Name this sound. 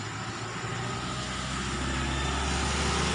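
vehicle engine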